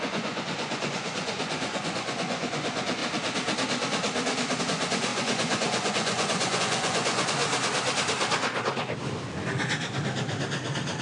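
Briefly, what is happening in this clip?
Steam train running past on the rails.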